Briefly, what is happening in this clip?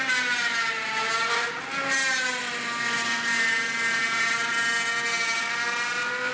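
Corded Dremel rotary tool with a plastic cutting bit spinning up with a rising whine.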